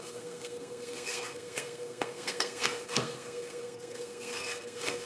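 Long kitchen knife drawn in repeated deep slices through the flesh of a halved watermelon: faint, soft crunching and scraping strokes.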